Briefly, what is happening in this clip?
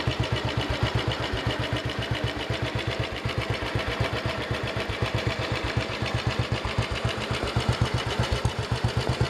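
Matchless G3LS's single-cylinder four-stroke engine idling steadily, its exhaust beats coming at an even rate.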